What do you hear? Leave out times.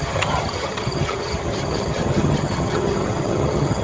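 Insects chirring steadily and faintly in the background, with a few faint clicks from the rifle muzzle as a lubed linen patch is worked and trimmed over the round ball.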